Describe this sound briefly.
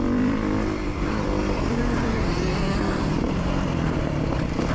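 Single-cylinder dirt bike engine being ridden hard, its pitch rising and falling as the rider revs and shifts, with clattering knocks from the bike over the rough track.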